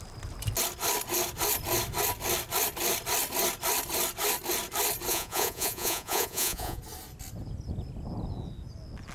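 Hand saw cutting through a wooden plank in quick, even strokes, about three to four a second, stopping about three-quarters of the way in.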